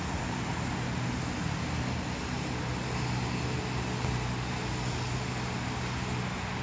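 Ford Fiesta ST's 1.6-litre turbocharged four-cylinder engine idling with a steady low hum, over an even rushing background noise.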